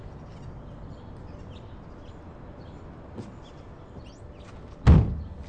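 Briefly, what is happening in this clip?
Birds chirp now and then over a quiet outdoor background.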